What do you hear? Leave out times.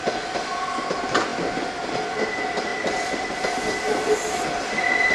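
Nishitetsu electric train running past on the Tenjin-Ōmuta Line while the level crossing's warning bell rings.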